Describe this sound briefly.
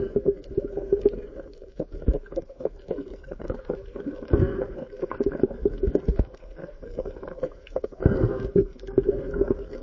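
Muffled underwater sound through a camera's waterproof housing: water sloshing and gurgling with irregular dull knocks, over a steady low hum.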